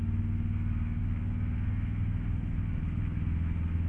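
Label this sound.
aircraft engine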